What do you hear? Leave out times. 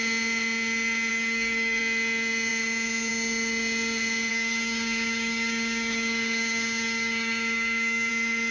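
Thunder Tiger Raptor 30 RC helicopter's small two-stroke glow-fuel engine and rotor running as it hovers low over the ground: a loud, steady whine that holds one pitch.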